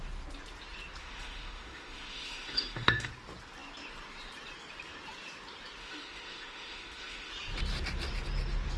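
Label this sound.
knife blank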